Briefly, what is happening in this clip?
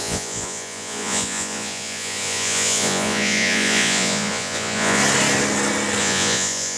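Wood moulding machine running, its cutter heads shaping a thin wooden strip fed through it into a grooved moulding profile.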